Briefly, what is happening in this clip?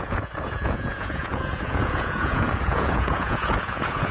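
Gusty storm wind buffeting the microphone around an approaching tornado, a dense rushing noise that swells and eases, with road traffic underneath.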